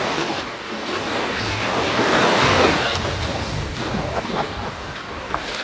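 Small waves washing onto a sandy beach, with some wind on the microphone; the surf noise swells to its loudest about two seconds in, then eases off.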